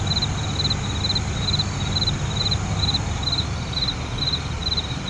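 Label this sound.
cricket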